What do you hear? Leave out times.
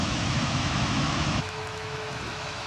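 Twin-jet airliner landing low overhead.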